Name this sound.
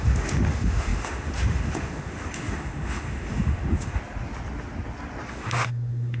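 footsteps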